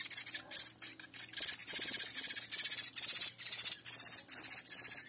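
Thrush (sabiá) nestlings begging for food at feeding time: high-pitched calls repeating about three times a second, starting about one and a half seconds in, after a few light clicks.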